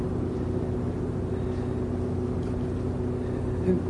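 Steady low mechanical hum with a few constant low tones, like a motor or engine running.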